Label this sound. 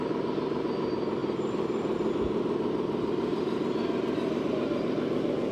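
RC truck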